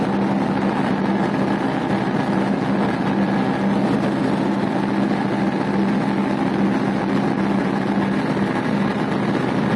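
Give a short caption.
Cessna light aircraft's engine and propeller droning steadily in the cabin in cruise flight, a constant hum with a strong low tone.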